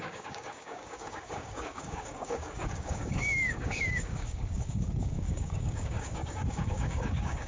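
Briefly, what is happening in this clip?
Greyhounds playing with puppies.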